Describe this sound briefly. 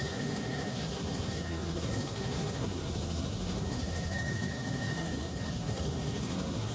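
Helicopter running steadily as it lifts off and climbs, heard from inside the cabin: a loud, even engine and rotor noise with a thin high whine held above it.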